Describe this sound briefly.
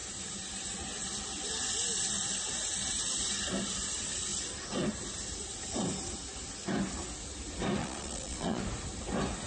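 Steam locomotive starting a train away: a steady hiss of steam.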